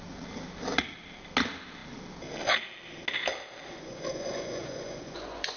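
Fingerboard clacking against a hard counter top and book as it is popped, flipped and landed: about seven sharp, irregularly spaced clicks of the small deck and metal trucks hitting the surface.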